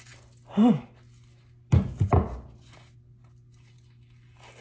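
Two dull thunks about half a second apart, the loudest sounds here, as a frozen turkey burger patty is handled while its paper is peeled off. A short grunt comes just before them, and a steady low hum runs underneath until it stops near the end.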